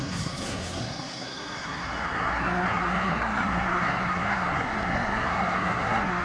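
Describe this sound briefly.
Duewag GT8 articulated tram: a steady electrical hum inside the car.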